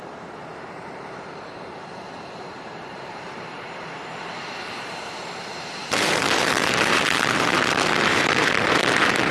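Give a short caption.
Jet fighters' engines with a steady whine as the aircraft taxi.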